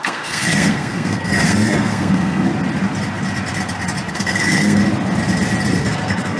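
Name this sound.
car engine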